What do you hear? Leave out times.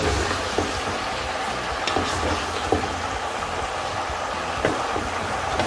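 Vegetables sizzling in a frying pan as they are stirred and tossed with a wooden spatula, with scattered light knocks of the spatula against the pan over a steady low hum.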